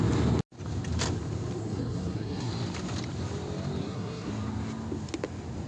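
Car interior noise while driving: steady engine and road rumble. The sound drops out abruptly about half a second in, then continues as a quieter steady hum with a sharp click near the end.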